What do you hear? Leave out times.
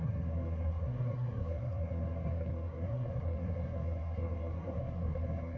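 Inside a JR West 225 series 5100 subseries electric multiple unit motor car with Toshiba IGBT traction drive, running on the line: a continuous low rumble of wheels on rail with a steady tone and a few short clicks.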